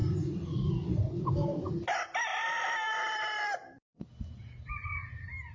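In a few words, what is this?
rooster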